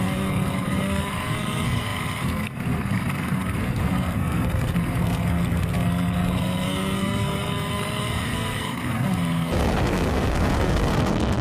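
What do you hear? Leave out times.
Supercharged MX-5-based four-cylinder engine of a MEV Exocet running hard on track, its revs climbing and dropping several times through gear changes and corners.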